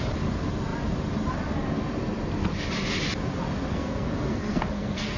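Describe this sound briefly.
Steady low roar of a gas burner firing under a frying wok. A few short bursts of hiss sound over it.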